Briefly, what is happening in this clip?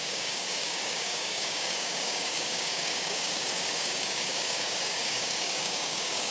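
A waterfall and its rocky creek.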